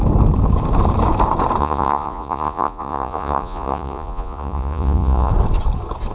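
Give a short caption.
Mountain bike descending a rough dirt and stone trail. Wind buffets the camera microphone while the tyres crunch over the ground and the bike rattles and clatters over bumps, in a steady stream of small knocks.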